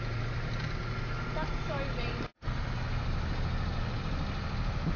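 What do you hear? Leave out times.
Engine of a 45 series Toyota Land Cruiser running at low speed as it is driven, heard from inside the cab: a steady low drone with small shifts in pitch.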